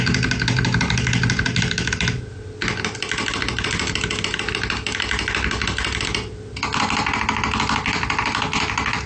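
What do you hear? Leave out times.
Rapid, repeated key presses on a Matthew Tech MK80 mechanical keyboard with Gateron Milky Yellow switches and a brass plate, mainly on the spacebar.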